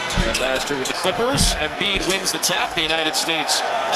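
A basketball being dribbled on a hardwood court, a series of short bounces, under a broadcast commentator's voice.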